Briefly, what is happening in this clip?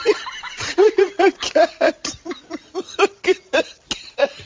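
Laughter.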